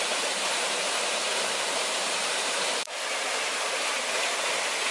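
Small waterfall pouring into a river pool: a steady, loud rush of falling water, broken by a brief dip about three seconds in.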